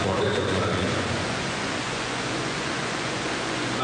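A man's voice over a loudspeaker for about a second, then a pause filled by a steady, even hiss of background noise until the talk resumes at the very end.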